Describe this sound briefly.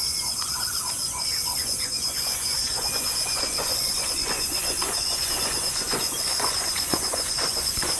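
Insects calling in a steady, high, pulsing drone.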